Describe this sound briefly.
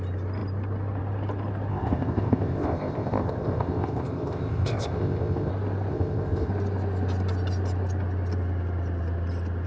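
Heavy diesel engine of earthmoving machinery running under load.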